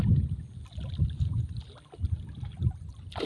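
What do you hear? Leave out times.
A hooked fish, a mrigal carp, thrashing at the water's surface by the bank.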